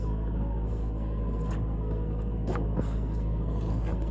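A sheet of paper handled in the hands, rustling faintly a couple of times, over a steady low hum.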